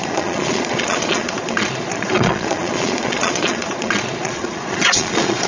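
Steady low noise of a car's cabin, with one sharp thump a little under two and a half seconds in and a shorter knock about five seconds in.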